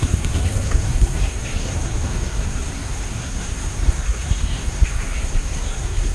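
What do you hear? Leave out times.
Outdoor waterside ambience: a low rumble of wind on the microphone, a steady high insect drone, and a few faint bird chirps.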